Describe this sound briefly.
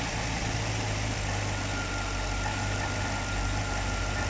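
A 2009 Pontiac G8 GXP's 6.2 L LS3 V8 idling steadily.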